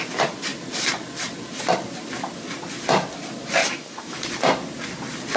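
Cats batting and pouncing at the nylon cover of a Cat's Meow motorised toy: a string of irregular sharp taps and rustles, with two louder slaps about a third and two-thirds of the way through.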